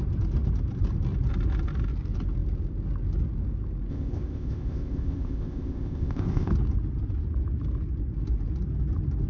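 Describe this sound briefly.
Steady low rumble of a moving road vehicle, with brief fainter sounds on top now and then.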